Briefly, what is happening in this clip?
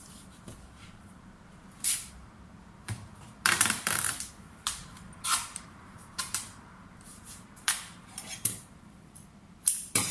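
Adhesive tape being pulled off its roll and pressed onto floral foam bricks: short rips and a few longer, drawn-out pulls, mixed with light clicks and taps of handling.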